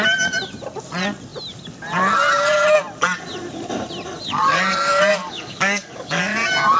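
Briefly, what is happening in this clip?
Chinese geese honking again and again in bouts. Short low grunts from wild boar are heard between the calls.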